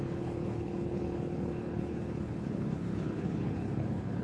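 Suzuki GSX-R150's 150 cc single-cylinder engine running steadily at low road speed, about 30 km/h, with road noise and other motorcycles around it.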